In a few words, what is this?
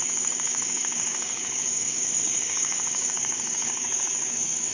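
sewing machine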